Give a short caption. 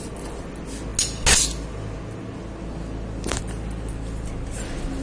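A hand rubbing ghee into grated dry coconut and coarse sugar in a stainless steel bowl, making a faint gritty rustle.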